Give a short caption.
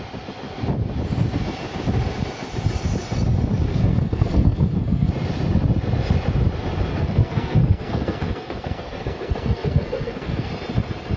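Container freight train rolling past, its flatcars' wheels rumbling steadily on the rails.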